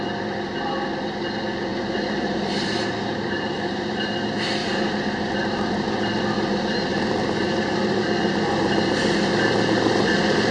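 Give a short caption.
Several Union Pacific diesel freight locomotives running as they pass slowly at close range.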